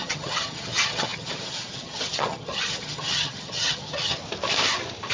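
Metal spatulas scraping and tapping on a flat steel griddle in a run of short, irregular strokes as stir-fried rice noodles are scooped up.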